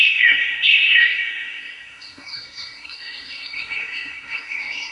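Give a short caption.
Small birds chirping and singing in repeated short, high phrases.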